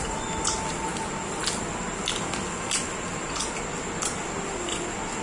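Close-up eating sounds: short wet clicks and smacks, a little over one a second and irregular, from chewing and from fingers mixing rice on a banana leaf.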